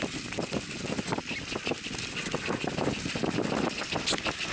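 26-inch mountain bike rolling over a rough dirt and gravel road: tyres crunching on loose stones, with many sharp clicks and rattles as the bike jolts over the bumps.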